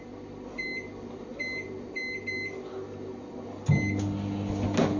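Microwave oven keypad beeping as the cooking time is entered, several short high beeps. About four seconds in, a final beep and the oven starts running with a steady hum. A short knock comes near the end.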